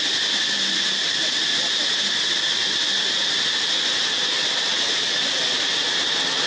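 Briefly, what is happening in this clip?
Steady high-pitched drone of insects in the forest: an even hiss with a constant tone on top.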